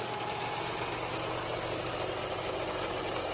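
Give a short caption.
Delta 6-inch belt / 9-inch disc sander running with its sanding belt moving: a steady motor hum and whir.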